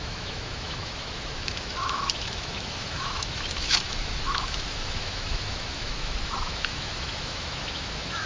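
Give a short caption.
Muscovy duck hen and her five-day-old ducklings giving soft, short calls now and then, scattered through, over steady low background noise.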